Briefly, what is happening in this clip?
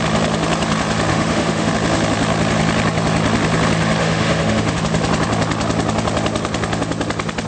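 Bell UH-1 Huey helicopter running at full power and taking off, its two-bladed main rotor beating out a fast, steady chop, loud throughout.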